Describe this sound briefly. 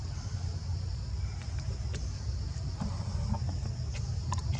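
Steady high-pitched insect chorus over a low rumble, with scattered short chirps and clicks.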